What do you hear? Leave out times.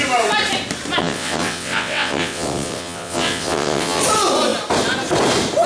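Bodies hitting a wrestling ring's mat, repeated thuds and slams, over near-constant voices.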